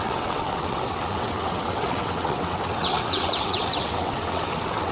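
Birds calling over a steady background rush: repeated short, high, falling chirps, and a quick run of falling notes about three seconds in.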